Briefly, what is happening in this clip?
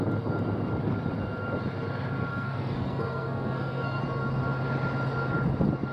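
Diesel locomotives of a freight train working under load, a steady low engine drone carried across the open desert.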